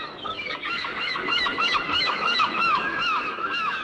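A flock of gulls calling, many short arched cries overlapping several times a second.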